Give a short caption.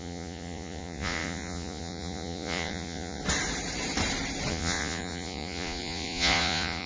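Standing narrow-gauge steam locomotive 99 7241-5 hissing steadily as it simmers, with scattered sharp metallic knocks and clanks from crew working on the engine.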